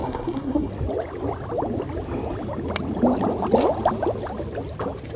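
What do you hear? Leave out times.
Shallow river water sloshing and splashing around a person's legs as he wades, in a run of short, irregular splashes.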